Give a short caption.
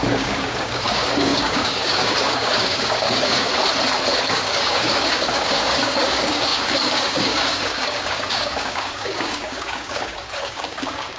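Water being stirred vigorously by hand with a wooden stick in a vessel, swishing and splashing as a vortex is formed to mix in a biodynamic preparation.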